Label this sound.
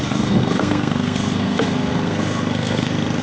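motor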